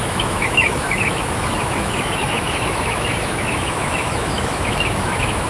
Bridge, Bird sounds
Zoom H2n MS+XY